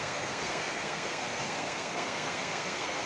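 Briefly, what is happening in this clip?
Waterfall: a steady rush of falling water that does not change.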